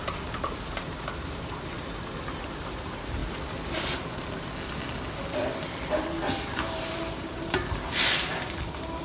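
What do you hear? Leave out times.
Wooden spatula stirring and scraping wet fried noodles around a stainless steel wok as the sauce simmers and sizzles.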